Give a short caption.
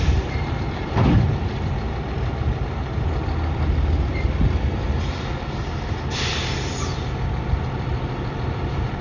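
Autocar ACX garbage truck's diesel engine running while its Heil 7000 automated side-loader arm lifts and tips a cart into the hopper, with repeated clanks and knocks of the cart and body.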